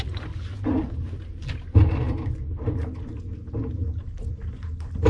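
Wind buffeting the microphone with a low, uneven rumble, and a sudden thump about two seconds in.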